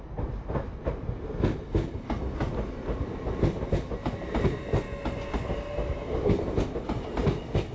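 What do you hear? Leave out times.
Electric train running close by on the rails, its wheels clattering with a steady rumble and many short knocks.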